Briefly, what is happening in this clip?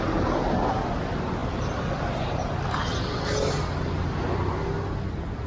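Road traffic: a steady rumble of passing cars and vans.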